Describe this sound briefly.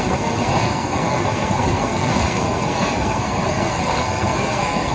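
Hot mud pool of Yellowstone's Mud Volcano, venting steam: a steady rushing noise that holds even throughout, without a break.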